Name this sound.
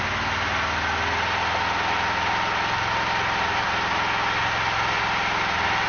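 motorcycle engine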